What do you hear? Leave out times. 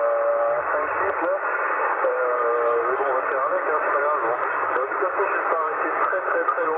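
Another station's voice received over CB channel 27 in upper sideband, coming through a Yaesu FT-450 transceiver's speaker: talk that runs on without a break, thin and narrow-band, as single-sideband radio sounds.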